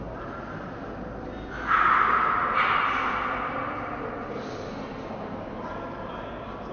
St. Gallen (CH), main station hall, sqeaking doors
half automatic entrance doors, huge swing doors made from wood, sqeaking. recorded june 16, 2008. - project: "hasenbrot - a private sound diary"
St. Gallen, Switzerland